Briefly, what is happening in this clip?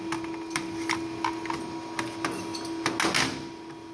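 Plastic cable boxes and routers being picked up, turned over and set down on a steel shredder top, giving scattered clicks and knocks.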